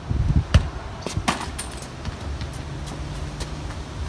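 A football being punted: a sharp thud of the foot on the ball about three quarters of a second in, followed by a few softer knocks.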